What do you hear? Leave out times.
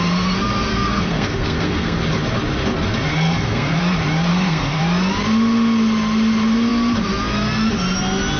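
Rallycross car at racing speed, heard from inside the cockpit. The drive note rises and falls with throttle and speed, swooping up and down a few times, and thin high whines climb in pitch over the road and tyre noise.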